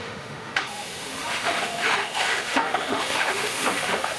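A long metal ladle stirring and scraping through frying biryani masala in a large aluminium cooking pot, the masala sizzling. The scraping strokes start about a second in and come thick and irregular after that.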